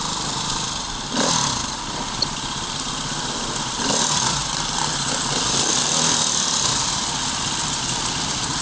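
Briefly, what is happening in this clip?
Enduro dirt bike engine running at low speed and idling as the bike rolls to a stop.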